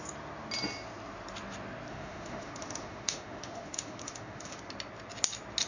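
Small steel parts of a hand-built rear derailleur clicking and clinking against each other as they are handled and fitted together. A brief metallic ring about half a second in, then scattered light clicks.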